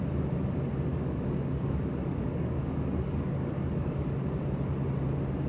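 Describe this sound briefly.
Steady interior drone of an Embraer ERJ145 in cruise: its Rolls-Royce AE3007 turbofans and the airflow, heard from inside the aircraft. A constant low hum runs under an even rush of noise.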